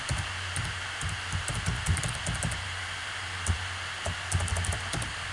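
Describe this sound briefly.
Keys tapped on a computer keyboard in short irregular clusters of clicks, over a low steady hum.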